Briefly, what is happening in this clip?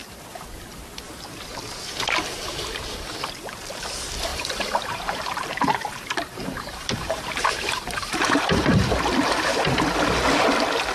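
Canoe paddles dipping and pulling through calm lake water.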